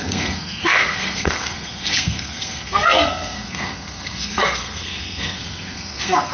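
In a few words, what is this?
children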